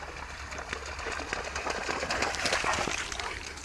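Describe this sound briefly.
Rhodesian ridgeback running through shallow marsh water, splashing with each stride.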